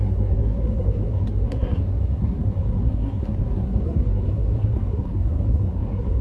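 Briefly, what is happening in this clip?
Steady low rumble of a truck's engine and tyres heard from inside the cab while driving.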